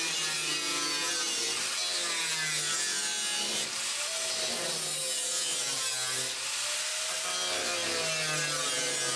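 Cut-off wheel cutting through the car's sheet-steel floor pan: a steady, loud rasping hiss, with the tool's motor note wandering up and down as it cuts.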